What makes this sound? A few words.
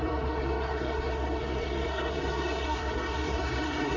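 train horn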